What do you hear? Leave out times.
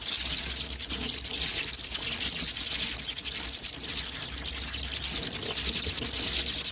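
Dense, continuous high-pitched chittering of many bats, a steady mass of tiny rapid squeaks and clicks with no let-up.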